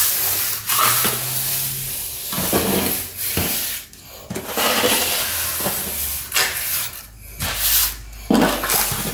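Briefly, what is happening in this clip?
Steel trowel scraping and spreading wet cement mortar over a concrete floor in irregular strokes, levelling a new layer.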